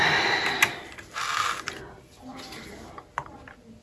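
A short hiss of breath about one and a half seconds in, then a few light clicks and knocks as a clear plastic tray holding a painted tile is handled.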